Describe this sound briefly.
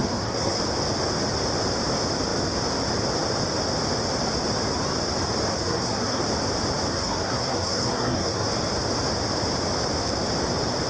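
Water pouring over the three-stepped horseshoe Pulteney Weir on the River Avon and churning into white water below it: a steady rush of falling water.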